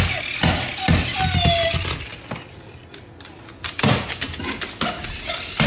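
A cockatoo playing with a toy on a wooden floor: five sharp knocks and taps spread unevenly, three close together early, then a quieter gap and two more. A short falling squeak comes about one and a half seconds in.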